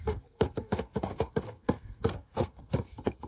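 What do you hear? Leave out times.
Hand drums beaten in a fast, steady rhythm of sharp knocks accompanying a traditional Papuan dance, with voices now and then.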